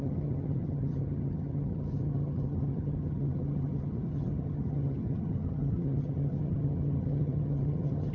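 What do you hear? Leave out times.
Car engine and road noise heard from inside the cabin, a steady low rumble.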